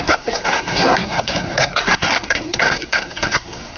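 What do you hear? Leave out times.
Skateboard deck and wheels on concrete during a switch heelflip attempt.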